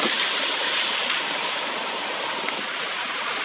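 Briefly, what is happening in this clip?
Steady rushing outdoor background noise.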